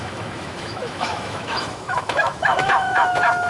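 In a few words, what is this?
chicken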